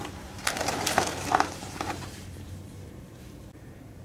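A few light clicks and taps of handling, bunched in the first half, as sticky Tanglefoot is brushed onto a tape band on a potted tree's trunk.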